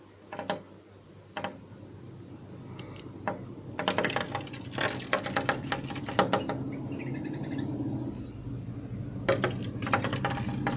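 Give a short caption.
Red-whiskered bulbuls striking a window pane in rapid bursts of tapping, with single taps between, as they attack their own reflection in the glass.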